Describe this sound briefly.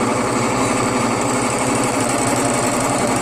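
Serger (overlock machine) stitching along a fabric edge.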